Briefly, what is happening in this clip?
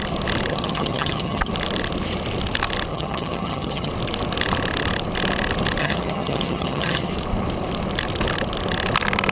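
Gary Fisher / Trek Rumblefish 29-inch full-suspension mountain bike rolling fast along a dirt trail, heard from a camera on the front fork: steady tyre-on-dirt and rattling noise.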